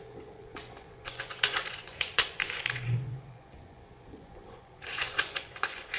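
Two faint bursts of small quick clicks and rattles: small metal screws being picked out of a clear plastic compartment box.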